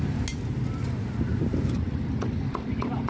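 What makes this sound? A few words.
street ambience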